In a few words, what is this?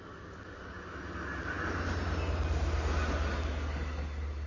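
passenger train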